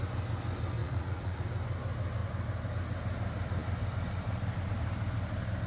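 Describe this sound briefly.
Supercharged V8 of a Ford F-150 pickup idling steadily under the open hood, with an even low drone. It runs clean, with no engine noises.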